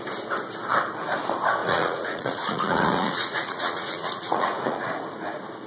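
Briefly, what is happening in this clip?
A small dog scampering about at play, with faint scuffling and light clicks of its claws on a tile floor.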